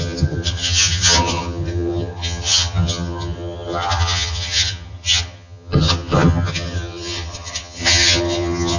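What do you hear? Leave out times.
A small paring knife peeling and trimming raw onions.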